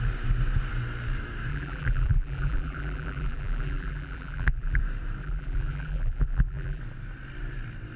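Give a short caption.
Honda TRX90 mini quad's small single-cylinder four-stroke engine revving up and down as it is raced around a dirt track, heard muffled with wind rush.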